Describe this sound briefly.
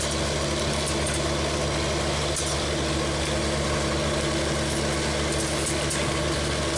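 Industrial vacuum running at a steady, loud hum while its large corrugated metal hose sucks up lava rock, with scattered clicks and rattles of stones striking the hose.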